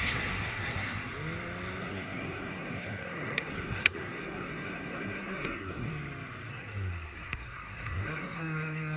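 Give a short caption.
Snowmobile engine running at speed under throttle changes, its pitch repeatedly rising and falling.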